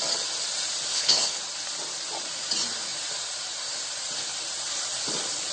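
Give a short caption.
Chopped tomatoes, chillies, shallots and garlic sizzling steadily in hot oil in a metal wok, with a metal spatula scraping and clicking against the pan now and then.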